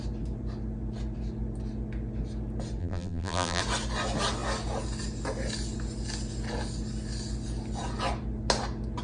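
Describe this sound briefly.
Wooden spatula scraping and stirring lumps of ghee around a metal wok in irregular rasping strokes, over a steady low hum.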